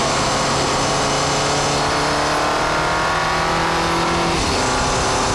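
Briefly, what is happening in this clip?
Volkswagen GTI's turbocharged 2.0-litre four-cylinder engine accelerating, breathing through an APR Carbonio intake, with a thin high turbo whistle above the engine note.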